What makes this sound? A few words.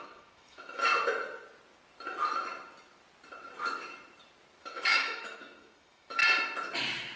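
weight plates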